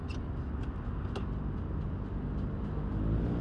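Steady rumble of street traffic, growing a little louder near the end, with two faint clicks about a second apart.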